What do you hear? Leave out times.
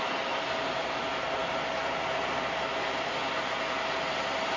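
Airliner jet engines running steadily at low power: an even rushing noise with a steady high tone over it that holds throughout.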